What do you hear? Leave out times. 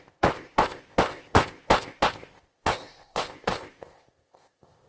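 Rapid pistol fire in a USPSA practical-shooting stage: about twenty shots, many in quick pairs.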